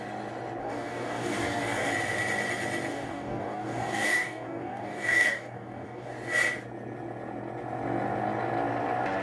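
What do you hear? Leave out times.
Wood lathe running with a steady hum while a hand-held turning chisel cuts a large spinning wooden pestle blank, scraping against the wood.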